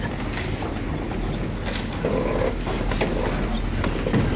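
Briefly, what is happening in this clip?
Hushed theatre hall during a pause on stage: steady low room noise and hum, with a few small clicks and knocks and faint murmuring.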